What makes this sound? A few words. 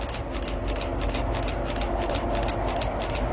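freight train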